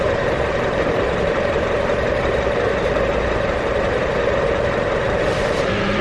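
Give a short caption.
A car engine idling steadily, the donor car's engine running for a jump start.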